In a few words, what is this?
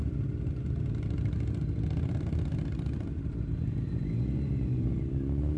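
motorcycle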